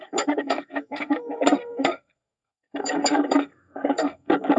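Homemade bite alarm: a metal nut hung on a wire rattles and clinks rapidly against a bottle as the line is tugged, the signal of a fish pulling the bait. The clinks come in quick runs, pause briefly about two seconds in, then start again.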